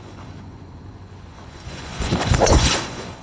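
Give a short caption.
A golf driver swung at full speed: a rising swish of the club through the downswing.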